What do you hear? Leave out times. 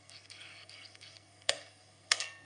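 Popcorn kernels popping in a pan: sharp, irregular pops, some single and some in quick runs of several.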